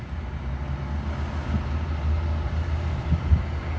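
Fire engine's diesel engine idling, a steady low rumble, with a couple of brief low thumps about three and a half seconds in.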